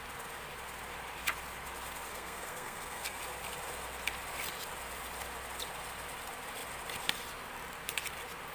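Pages of a small paper user manual being handled and turned, with a few light paper clicks and rustles. A steady low hum runs underneath.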